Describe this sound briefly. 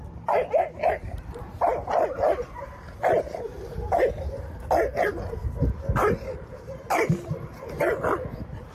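A dog barking repeatedly at an overturned stainless steel water bowl: short barks in quick runs of two to four, with pauses between the runs.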